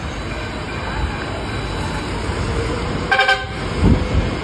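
A vehicle horn gives a short toot in three quick pulses about three seconds in, over steady street and engine noise; a low rumble swells briefly just after it.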